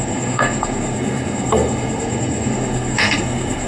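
Three short knocks and clinks of kitchenware, a second or so apart, as a cup and a small container are handled and set down around a stainless-steel mixer jar.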